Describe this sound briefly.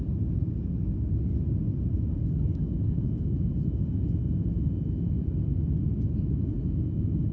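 Cabin noise of a Boeing 737 MAX 8 climbing after takeoff: a steady low rumble of its CFM LEAP-1B engines and the airflow, with a faint thin whine held above it.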